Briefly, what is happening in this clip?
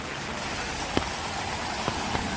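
Rain falling on a paved street, with a car driving past on the wet road, its tyres hissing.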